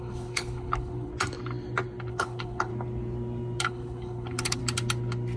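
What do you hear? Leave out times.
Ratcheting wrench clicking as it tightens the 13 mm bolts of the impeller pump cover.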